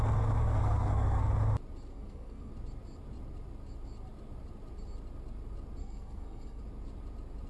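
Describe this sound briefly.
Car driving noise as picked up by a dashcam inside the car: a loud, steady low rumble of engine and road noise.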